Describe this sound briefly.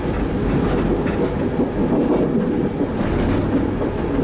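Train rolling through a station, heard from on board: a steady rumble and hum of the running train.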